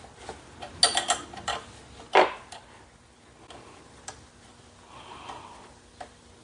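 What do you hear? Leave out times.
Sharp metallic clicks and clinks as hands work loose the throttle cable at the metal throttle control bracket of a small engine.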